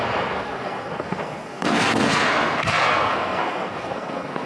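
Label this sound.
fireworks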